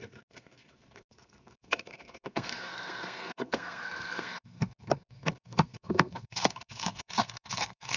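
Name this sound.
water dispenser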